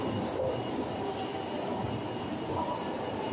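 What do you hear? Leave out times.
Shopping-centre hall ambience: a steady even hum with a thin high whine running through it, and a faint murmur of distant activity. There are two dull thumps.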